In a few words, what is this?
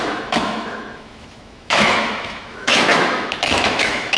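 duct tape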